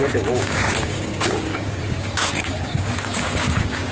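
A faint spoken word near the start, then a few soft scattered clicks and rustles of footsteps on dry leaf litter.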